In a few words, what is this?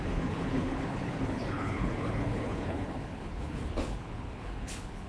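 traffic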